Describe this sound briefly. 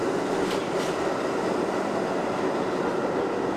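Budd R32 subway train pulling out of an underground station: steady rumble of wheels on the rails.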